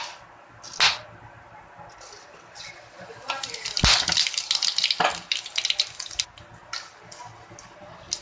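Cumin seeds hitting hot oil in a pan: a sharp knock as they go in, then about three seconds of dense sizzling and crackling, thinning to a few scattered pops. A single sharp click comes about a second in.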